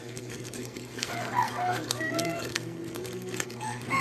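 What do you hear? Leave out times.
A rooster crowing.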